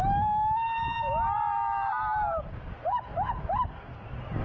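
Riders on an inflatable tube sliding down a waterslide, whooping: a long, high held shout with a second voice joining about a second later, then three short rising whoops, over the steady rush of water and wind.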